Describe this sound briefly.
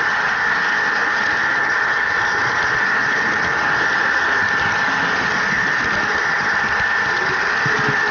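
Model train running steadily along the layout track: a constant high-pitched motor whine over an even rushing noise, with a few faint clicks.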